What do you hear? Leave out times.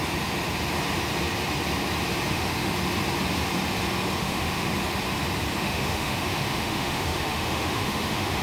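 IAE V2500 turbofan on an Airbus A320 running during its engine start.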